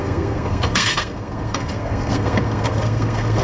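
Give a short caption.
An egg frying in hot oil in a frying pan, with a metal ladle clinking and scraping against the pan as the egg is basted.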